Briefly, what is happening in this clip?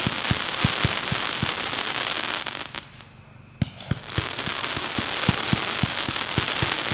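Epic Fireworks' V.I.P., a 67-shot firework cake, firing: rapid launch pops over a continuous hiss.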